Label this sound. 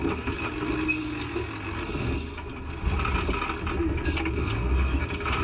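off-road vehicle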